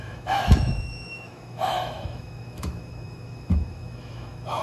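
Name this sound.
breathing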